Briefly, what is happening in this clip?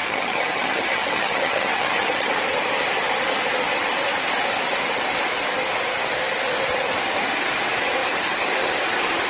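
Horizontal band sawmill running steadily, its band blade cutting lengthwise through a large log: an even rushing noise with faint steady whining tones.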